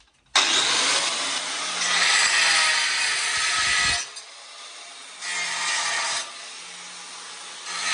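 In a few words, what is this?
tiling tools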